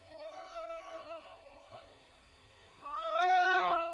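A man's drawn-out wailing cries of pain, two long held moans, the second louder and starting about three seconds in, with a sharp click during it.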